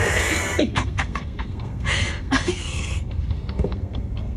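Breathy whispering from a person, in two short bursts, with faint clicks between them over a low steady hum.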